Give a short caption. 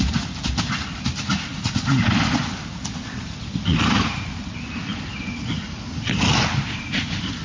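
Hoofbeats of a horse cantering on a sand arena, going over an oxer jump and cantering on: irregular dull thuds on the soft footing.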